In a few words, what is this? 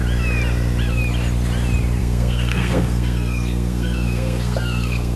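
bird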